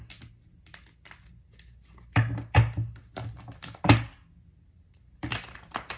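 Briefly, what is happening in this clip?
Tarot cards being handled on a table: irregular sharp taps and thunks in small clusters.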